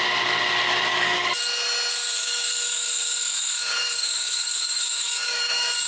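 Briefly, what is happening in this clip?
Bandsaw running and cutting through a thick log of blue-stain pine, a steady whine with rasping wood noise. The sound changes abruptly a few times as passes are spliced together.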